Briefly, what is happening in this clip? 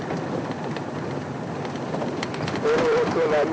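Safari game-drive vehicle running along a bush track, a steady rough rumble.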